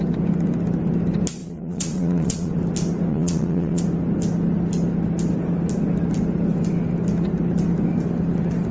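Metal balls of a homemade Newton's cradle clacking together in an even rhythm of about two clicks a second, the clicks slowly growing fainter as the swing dies down. A steady low hum lies underneath.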